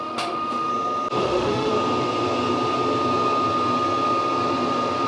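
Train toilet flushing, set off by waving a hand at its sensor: a short click, then a rushing whoosh that starts suddenly about a second in and keeps going steadily.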